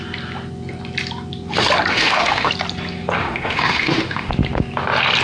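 Raw chicken pieces being swished by hand in a plastic bowl of hot water as they are washed, the water sloshing in bursts from about one and a half seconds in. A couple of sharp knocks come near the end.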